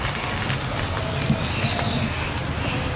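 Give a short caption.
Wood fire crackling in a clay stove as a whole duck is singed over the flames, with scattered faint clicks.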